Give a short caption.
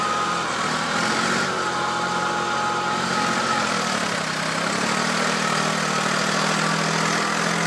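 Massey Ferguson tractor's diesel engine running continuously.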